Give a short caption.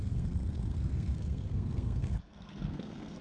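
Outboard motor running at trolling speed, with water churning and splashing in its wake.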